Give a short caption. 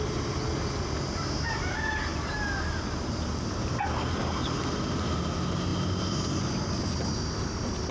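Open-air countryside ambience: a steady high hiss.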